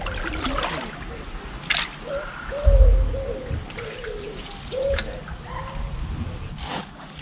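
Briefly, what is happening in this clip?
Canoe paddle strokes in the river: irregular splashes and water trickling off the blade, with a few low thumps.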